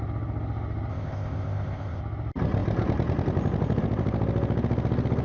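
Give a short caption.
Vladimirets T-25A tractor's air-cooled two-cylinder diesel running under load while pulling a two-furrow plough.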